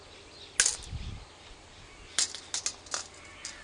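Scattered sharp clicks over a faint background hiss. One strong click comes just under a second in, followed by a dull low thump, then a cluster of about five quick clicks in the second half.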